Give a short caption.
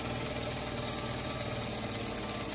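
Vintage Singer Featherweight electric sewing machine running steadily, stitching a straight seam through two layers of quilting cotton.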